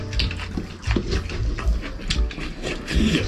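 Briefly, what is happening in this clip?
Close-up eating sounds: chewing and lip-smacking on a mouthful of rice and fish, with frequent short, wet clicks.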